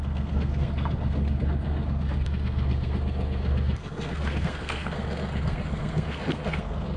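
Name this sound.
outboard motor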